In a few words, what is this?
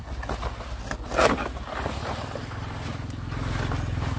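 chopping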